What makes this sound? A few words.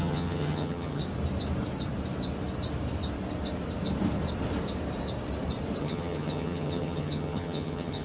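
bus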